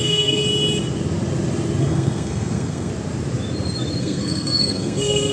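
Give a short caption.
Busy two-wheeler and car traffic at a city junction, a constant rumble of motorbike and scooter engines.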